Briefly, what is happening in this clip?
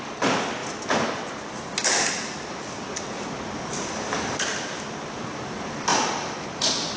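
Scattered knocks, clicks and short scraping bursts from work and handling in an auto glass shop, over a steady background hiss.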